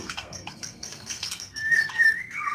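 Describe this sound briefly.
White-rumped shama (murai batu medan) singing vigorously and almost without pause in its cage. It gives a long, varied run of quick rising and falling whistled notes, rapid trills and a few longer level whistles.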